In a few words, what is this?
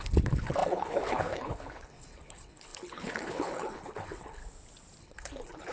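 canoe paddle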